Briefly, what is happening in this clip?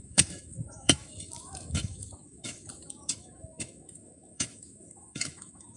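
Hand digging with a narrow pointed tool in a hole of hard, stony soil.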